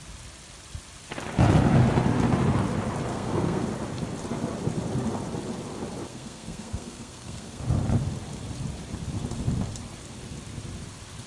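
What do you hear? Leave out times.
Heavy rain pouring steadily.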